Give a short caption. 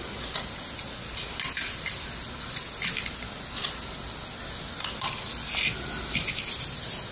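Rough Rider pocket knife blade slicing and paring eastern white pine by hand: scattered, irregular short cutting clicks as wood is taken away up to a carved line.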